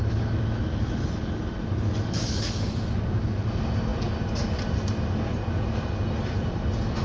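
Interior running noise of a TGV Duplex high-speed train at speed: a steady low hum and rumble under a continuous rush, with a brief hiss about two and a half seconds in.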